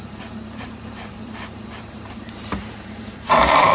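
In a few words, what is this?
paintbrush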